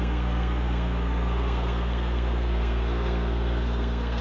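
Compact diesel tractor engine running steadily at a constant speed, loud and close, with a low even hum.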